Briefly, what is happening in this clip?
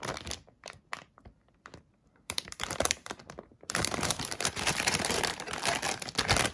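Clear plastic bags around model-kit runners crinkling and rustling as they are handled, with light clicking of the plastic runners, in bursts broken by a few short pauses.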